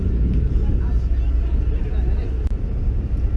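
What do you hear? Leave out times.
Steady low rumble with indistinct voices of people in the background.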